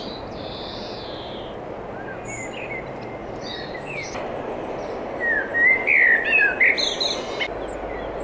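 Songbirds chirping in short, quick sliding notes, the loudest a cluster of chirps about five and a half to six and a half seconds in, over a steady background hiss.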